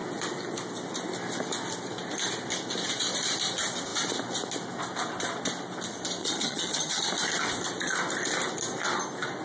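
Dachshund puppy's claws clicking on hard floors as she trots about, mixed with light crunching and rattling of kibble as she picks food out of her bowl; fast, irregular ticks, busiest in the second half.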